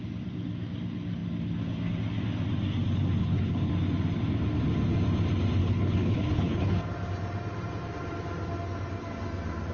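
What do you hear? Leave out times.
A GE AC44C6M diesel-electric locomotive approaches and passes, its diesel engine rumbling louder and louder as it nears.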